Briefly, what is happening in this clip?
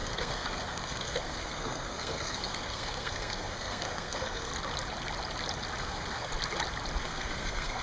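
Small stream running over rocks, a faint steady trickle of water.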